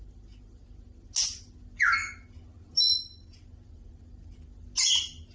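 African grey parrot giving four short squawks and calls, one of them a brief, sharp whistle about two and a half seconds in.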